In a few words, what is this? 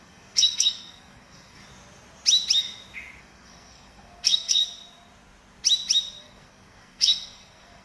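songbird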